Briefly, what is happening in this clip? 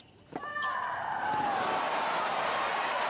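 A tennis rally on a hard court: sharp racquet strikes and ball bounces.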